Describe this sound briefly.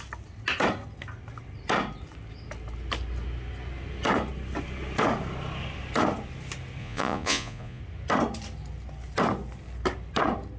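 Plumb Boy Scout hatchet chopping green branches against a wooden stump block.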